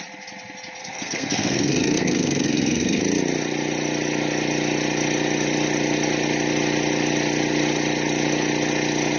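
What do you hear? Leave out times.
Portable generator started by remote start.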